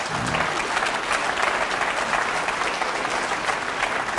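Audience applauding: a steady, dense patter of many hands clapping after a punchline.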